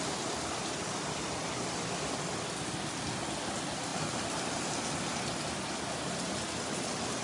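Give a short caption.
Heavy rain falling, a dense, steady hiss of water on surfaces.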